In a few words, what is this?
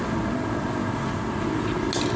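cricket bat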